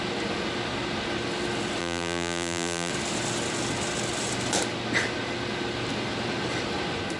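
Electric desk fan blowing steadily, a broad whoosh with a low hum and a faint steady tone. Two light clicks come about four and a half seconds in. Near the end the fan noise fades as the fan is switched off.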